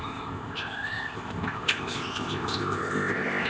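A few short, high chirping calls over outdoor street noise, with scattered clicks. A hiss swells and grows louder toward the end.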